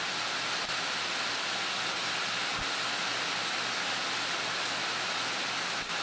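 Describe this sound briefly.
Steady rain falling.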